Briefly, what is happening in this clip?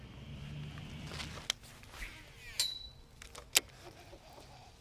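A baitcasting rod being cast and its reel handled: several sharp clicks and snaps.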